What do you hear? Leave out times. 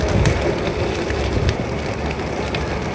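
Dry bush fire burning some distance away: a steady rushing noise full of crackling, with occasional sharp pops.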